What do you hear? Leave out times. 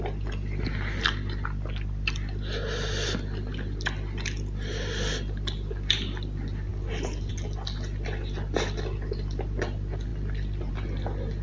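Close-miked, wet chewing and lip smacking of a man eating biryani and chicken curry by hand, with scattered sharp mouth clicks and the soft squish of fingers working rice and chicken, over a steady low hum.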